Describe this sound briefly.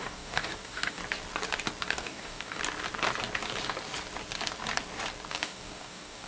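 Soft crinkling and rustling of packaging as an autographed hockey jersey is folded back into its cardboard box.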